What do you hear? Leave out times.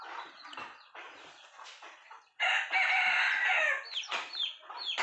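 Chickens clucking in quick short calls.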